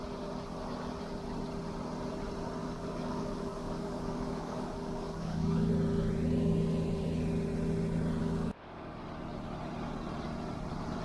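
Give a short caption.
Tractor engine running steadily while pulling a grain drill, heard from inside the cab, in several spliced clips that each break off suddenly.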